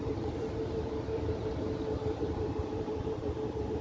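PKP Intercity EP09 electric locomotive slowly drawing a passenger train in. It gives a steady low rumble with a steady hum running through it.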